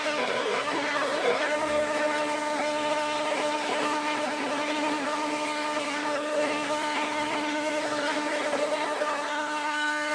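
6090 CNC router carving with a V-bit, its spindle running at 18,000 rpm: a steady whine of several tones over a cutting hiss, with a lower tone that shifts pitch every couple of seconds as the machine moves.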